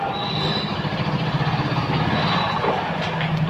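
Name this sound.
traffic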